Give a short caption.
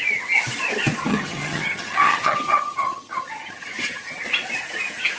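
A flock of young Big-6 turkey poults, about forty days old, peeping and chirping in many short, high calls, with a few knocks from handling at the feeder.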